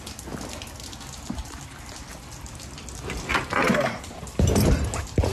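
Steady rain falling, with rustling and knocking as rope rigging bags are shifted by hand. There are two louder short noises in the second half, the last ending in a sharp knock.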